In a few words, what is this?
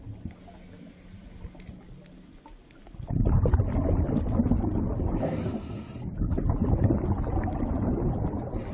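water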